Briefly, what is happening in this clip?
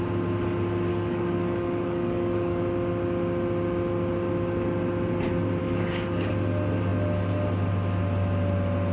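Hydraulic scrap-metal baler running alongside a diesel excavator: a steady machine hum with several held droning tones.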